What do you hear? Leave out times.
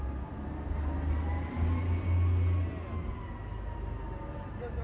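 Street traffic at an airport curb: the low rumble of idling and passing vehicles swells and eases.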